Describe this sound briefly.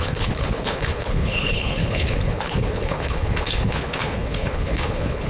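Wrapped chocolate bars being picked up and set into the compartments of a plastic tray: scattered crinkles of foil-and-plastic wrappers and light clicks against the tray, over a steady low rumble.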